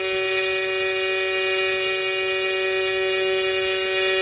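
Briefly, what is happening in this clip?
AC TIG welding arc from an Everlast 210EXT on aluminum, set to the triangle waveform with the AC frequency turned up to 200 Hz, giving a steady high-pitched buzz like a bumblebee that holds unbroken as the bead is run.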